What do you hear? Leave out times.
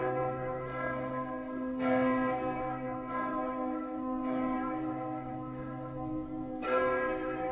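A single large church bell, the abbey's c′-tuned, 2,100 kg bell 'St. Benedikt' cast in 1950 by Karl Hamm, is being swung and rung. Its clapper strikes at a slow, even rhythm, and each stroke rings on into the next over a deep hum. This is the Friday ringing at 3 pm for the hour of Jesus's death.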